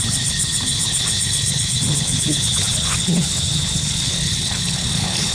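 Steady outdoor insect chorus, a high, finely pulsing trill, over a faint low hum, with a couple of faint clicks near the end.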